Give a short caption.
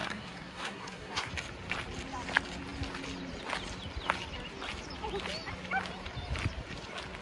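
Footsteps and scattered sharp clicks over indistinct voices of people, with a steady low hum underneath.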